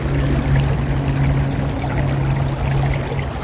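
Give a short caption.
Shallow creek water trickling and babbling over stones, steady throughout.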